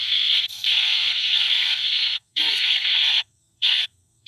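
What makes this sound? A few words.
spirit box app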